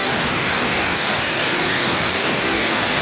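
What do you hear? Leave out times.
Rushing water of a mountain waterfall and its stream, a steady even rush.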